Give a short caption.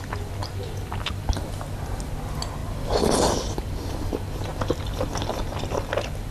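Close-miked eating: chewing and biting on chewy tapioca meatballs (baso aci) and fried meatball strips (basreng) in spicy broth, with a steady run of small wet mouth clicks.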